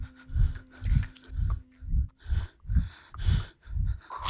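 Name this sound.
soundtrack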